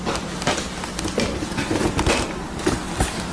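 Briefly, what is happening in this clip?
Steady hum and airy hiss from a running hot-air rework station.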